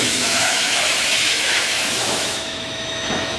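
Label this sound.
hammer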